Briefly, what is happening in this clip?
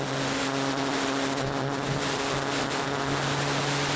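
A model airplane's motor and propeller, heard from a camera on board in flight: a steady buzzing drone that wavers slightly in pitch, with wind rushing over the microphone.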